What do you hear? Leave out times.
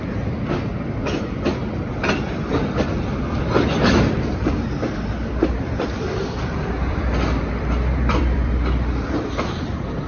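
A freight train of tank cars rolling past, a steady rumble of wheels on rail broken by irregular sharp knocks.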